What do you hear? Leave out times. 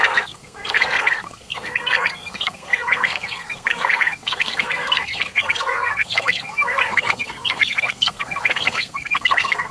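Common quail calling.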